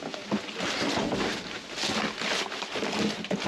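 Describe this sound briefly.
Plastic packages, trash bags and cardboard boxes rustling, crinkling and knocking as they are grabbed and shifted by hand in a dumpster: a busy, uneven stream of crackles and knocks.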